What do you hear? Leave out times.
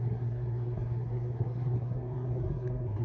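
Motorcycle engine running at a steady cruising speed while being ridden, with wind rush over the bike.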